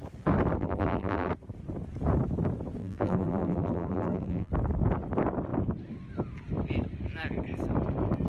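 Wind buffeting the phone's microphone: loud, low rumbling gusts that come and go, with a brief lull about one and a half seconds in.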